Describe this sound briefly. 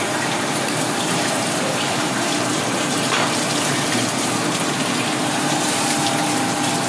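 Steady rush of water running from a tap into a steel sink, over a faint steady kitchen hum. A few short knife clicks on the cutting board are heard.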